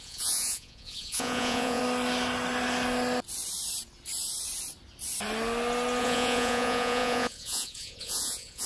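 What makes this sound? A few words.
spray can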